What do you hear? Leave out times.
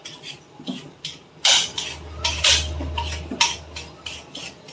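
Hands preparing green vegetables at a kitchen counter: a string of short, crisp snaps and clicks.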